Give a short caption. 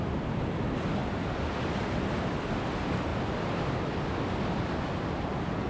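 Loud, steady rush of whitewater rapids close around a boat running the river.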